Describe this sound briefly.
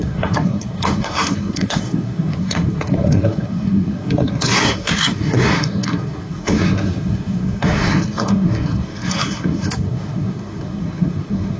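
Irregular small clicks and knocks of a plastic model train car body and its parts being handled and turned over on a workbench.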